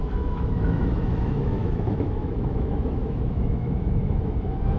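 Wind buffeting the microphone over a steady low rumble of motion, with a faint steady whine above it.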